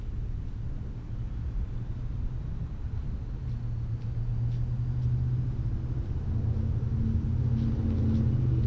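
Steady low rumble outdoors. A low motor hum comes in about three and a half seconds in and grows louder, with faint footsteps on asphalt toward the end.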